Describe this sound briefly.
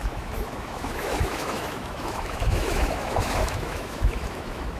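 Steady rush of a swollen, fast-flowing river running high after rain, with a few low thumps on the microphone.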